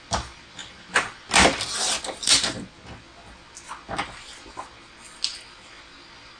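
Sliding-blade paper trimmer cutting a strip of designer paper: a few light clicks and taps, then a loud clack, a scraping cut of under a second, and another loud clack, followed by a few softer taps.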